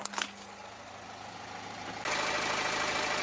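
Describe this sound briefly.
A car's tyre rolling over plastic toys and crushing them.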